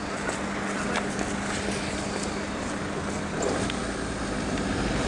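Road traffic noise on a city street: a steady hiss of vehicles with a low engine hum that fades about halfway through, and a few faint clicks.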